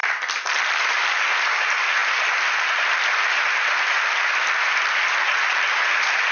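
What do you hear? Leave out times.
A large audience applauding steadily.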